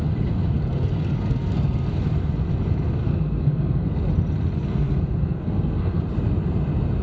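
Cabin noise of a Boeing 747-400 at take-off power: the four jet engines give a loud, steady low rumble as the airliner lifts off and climbs away.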